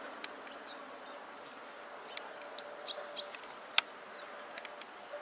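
Fieldfares calling from a treetop: scattered short, dry clicking calls, then two louder sharp high calls close together about three seconds in, followed by a single sharp click.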